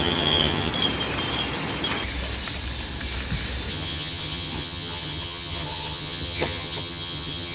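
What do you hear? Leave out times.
Glass wind chimes (fūrin) tinkling faintly now and then.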